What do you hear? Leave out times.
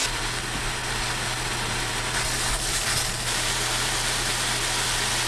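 Sliced gourd, green onions and frozen beef sizzling as they are stir-fried in a frying pan, with a wooden spatula scraping and tapping against the pan.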